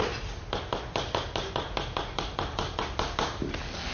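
Chalk tapping on a blackboard in quick, even strokes, about five a second, as a row of small plus signs is drawn. The tapping stops a little before the end.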